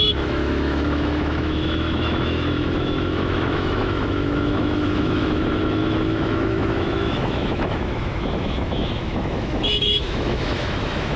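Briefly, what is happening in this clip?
Motorcycle riding through traffic under a steady low rumble.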